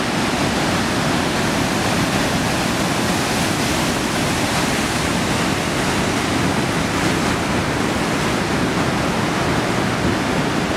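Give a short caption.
Heavy sea surf breaking on a concrete-block breakwater and the shore, heard as a continuous, even rush of water with no separate crashes standing out.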